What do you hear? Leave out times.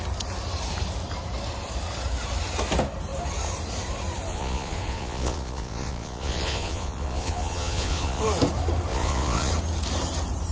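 Electric drive motors of RC rock crawlers, a Redcat Gen8 Scout II and a Danchee RidgeRock, whining as they crawl over rocks, the pitch rising and falling with the throttle. Scattered clicks and scrapes of tyres on rock and leaf litter come through.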